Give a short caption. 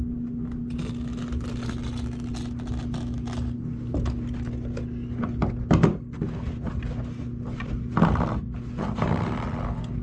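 Carpet being worked by hand at the wall edge during power stretching: the stiff backing scraping and rustling as it is pushed and pressed down along the baseboard.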